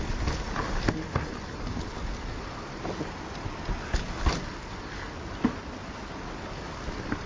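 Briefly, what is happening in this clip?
Mountain bike being ridden along a trail: tyres rolling over dirt, wind rumbling on the microphone, and scattered clicks and rattles from the bike over bumps.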